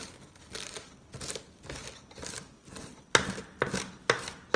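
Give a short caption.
Kitchen knife chopping leafy green herbs on a wooden cutting board, in quick irregular knocks of the blade against the board.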